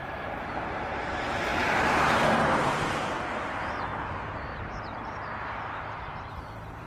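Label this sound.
jet airliner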